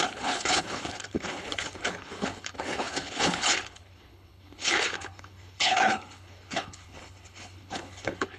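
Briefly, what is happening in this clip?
Digging by hand in a cramped earth-and-rock tunnel: irregular scraping and crunching of soil and stones being scooped into a bucket, in short bursts with pauses between.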